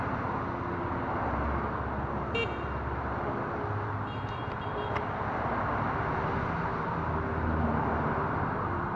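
Motorcycle on the move: steady wind rush and road noise over the engine's low running note, with passing traffic. A short horn toot sounds about a quarter of the way in, and a brief high beeping near the middle.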